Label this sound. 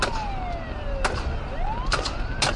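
police siren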